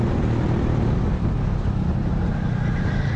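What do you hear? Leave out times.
Racing kart engine running hard at race pace, its pitch rising and falling as the driver accelerates out of corners and lifts into them, heard from a helmet-mounted camera.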